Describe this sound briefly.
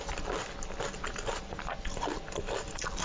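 Close-miked chewing of a mouthful of seafood rosé pasta with glass noodles.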